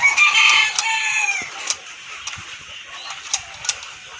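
A rooster crowing once, a high call of about a second and a half that drops in pitch at its end. After it come a few sharp light clicks as metal parts of the opened engine gear case are handled.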